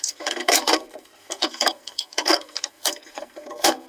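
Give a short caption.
A Betterley UNA-Gauge alignment jig sliding and scraping along the cast-iron table saw top and its miter slot, in short strokes, with sharp clicks and knocks as the metal gauge is set down and repositioned, while blade and fence alignment is checked.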